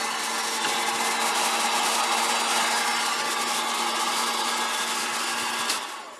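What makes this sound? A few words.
heat gun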